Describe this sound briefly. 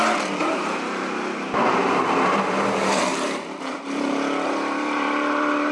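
Race car engines revving and accelerating in a string of short clips joined by abrupt cuts.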